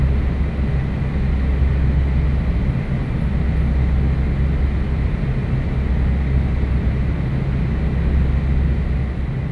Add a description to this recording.
Standing outdoors in a building next to the noise of the air conditioner, Sony PCM D50 + Soundman OKM II